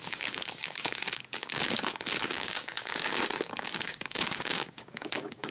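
Clear plastic packaging crinkling as it is handled close to the microphone, in irregular bursts that die away near the end.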